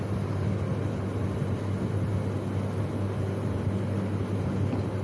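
Steady electric hum with an even airy whoosh over it, as from a kitchen appliance's fan running, while sugar water heats in a steel pot on the cooktop.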